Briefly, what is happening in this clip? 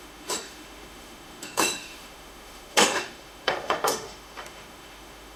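Kitchen utensils, metal bowls and cutlery being handled and put away as the worktop is cleared.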